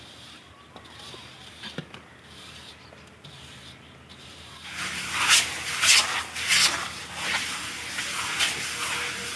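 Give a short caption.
A plasterer's float rubbed in quick back-and-forth strokes over fresh cement plaster on a brick wall, a rough scraping sound, as the plaster is worked smooth.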